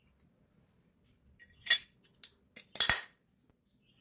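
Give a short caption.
Plastic packaging bags crinkling as espresso-maker parts are unwrapped, with the metal parts clinking and knocking as they are handled and set down.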